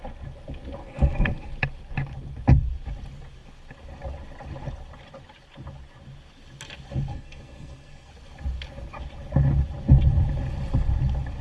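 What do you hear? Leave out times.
Canoe being poled through fast, shallow floodwater: water rushing along the hull, with irregular knocks and thuds from the pole and the poler's footwork against the canoe.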